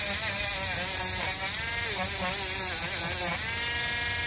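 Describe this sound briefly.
Handheld rotary tool (Dremel-type) grinding old glue off the bead of an RC car tire.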